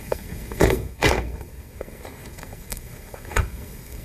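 Two sharp knocks about half a second apart, a second in, and a faint click near the end: the refrigerator's flapper door assembly being pushed up so its hinges come free of the French door.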